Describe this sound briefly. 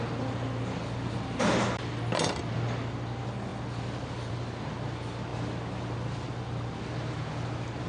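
Knife work on salmon at a plastic cutting board over a steady low machine hum.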